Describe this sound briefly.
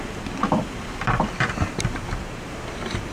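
Scattered faint clicks and light knocks, irregularly spaced, as a drum shell is handled and its badge grommet is seated onto the head of a ball peen hammer clamped in a vise.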